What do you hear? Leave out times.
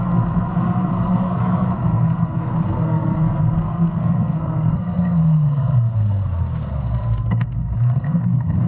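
Mountain bike rolling fast on pavement: knobby tyres hum over a rushing noise.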